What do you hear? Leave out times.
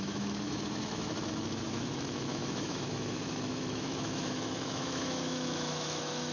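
Twin-turbocharged 2wd pulling truck's engine running loud at full power while it drags the pulling sled.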